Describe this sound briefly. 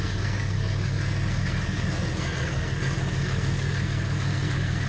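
Container freight train led by a WDG4G diesel locomotive running past with a deep, steady rumble of engine and rolling wagons.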